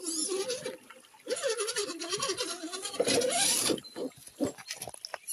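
Carson RC rock crawler's electric motor and gearbox whining as it crawls over rocks, the pitch wavering up and down with the throttle and loudest about two-thirds of the way in. A few short clicks and knocks come near the end.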